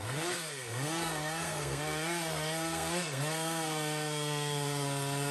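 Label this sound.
chainsaw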